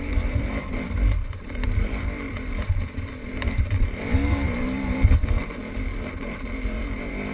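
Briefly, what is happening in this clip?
A motorboat engine runs steadily while wind rumbles on the microphone. The engine's pitch wavers briefly a few times.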